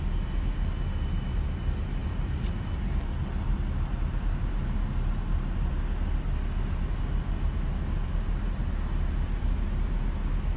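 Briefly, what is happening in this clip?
Steady low rumbling noise of wind buffeting a phone microphone at the quay edge.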